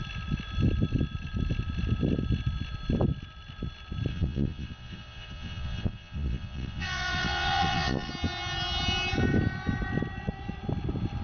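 3ES5K electric locomotive sounding its horn: one long blast starting sharply about seven seconds in, loud for about two and a half seconds and then trailing off more weakly, over gusts of wind on the microphone.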